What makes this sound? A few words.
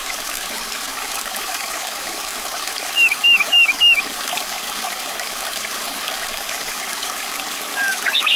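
stream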